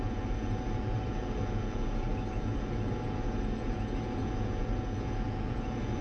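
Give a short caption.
Case IH tractor's diesel engine running at a steady speed, heard from inside the closed cab while driving, an even drone with a thin high whine over it.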